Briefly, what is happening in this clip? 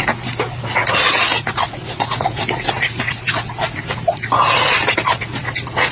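Close-up eating sounds of ice-cream bars: crunchy bites into a chocolate-and-nut coating.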